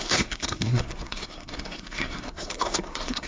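Small cardboard box being torn open by hand: a short burst of tearing at the start, then scattered light clicks and rustles of the cardboard flaps being pulled back.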